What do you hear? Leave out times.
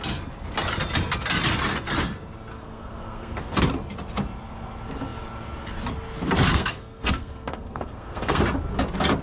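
Wire shelving and metal rails clattering and clanking against a pickup bed full of scrap metal as they are shoved in.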